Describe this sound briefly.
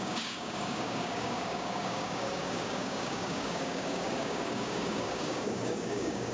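Loud, steady noise of industrial laundry machinery running, such as flatwork ironers and washers, with a faint steady hum and a few short clicks.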